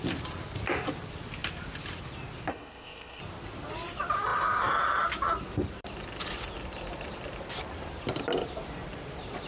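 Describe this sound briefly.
Chickens clucking.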